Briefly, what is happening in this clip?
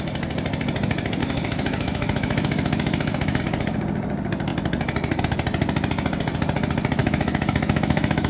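Long-tail boat engine running steadily with a rapid, even beat as it drives a steel ferry.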